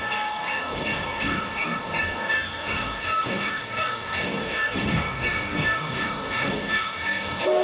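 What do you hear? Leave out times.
Black Hills Central No. 110, a 2-6-6-2T Mallet steam locomotive, moving slowly close by with irregular exhaust chuffs and a steady hiss of steam.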